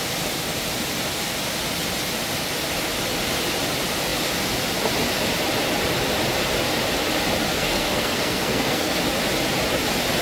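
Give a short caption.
Small waterfall pouring over boulders.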